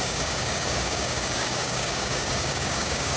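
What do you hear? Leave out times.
Large fountain's water jets spraying and splashing back into the pool, a steady rushing hiss with a low uneven rumble underneath.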